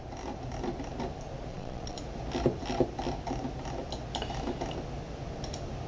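Computer mouse clicking and its scroll wheel ticking as edges are selected and the view is zoomed, a few scattered clicks over a steady low hum.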